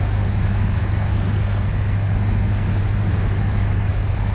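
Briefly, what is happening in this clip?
Cabin noise of a Beechcraft Musketeer in cruising flight: the single piston engine and propeller running steadily as a loud, constant low drone, with an even hiss of noise over it.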